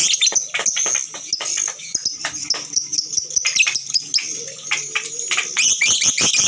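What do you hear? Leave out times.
Caged Fischer's lovebirds singing the long, rapid, high-pitched chattering trill that keepers call ngekek.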